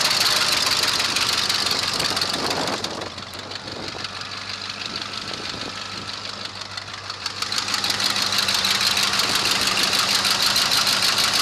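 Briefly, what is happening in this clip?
1975 Ford L-700 grain truck's gasoline engine running at a steady idle just after starting.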